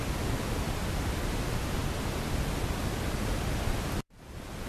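Steady hiss of a voice recording's noise floor, with no other sound. It cuts out abruptly to silence about four seconds in, then fades back up.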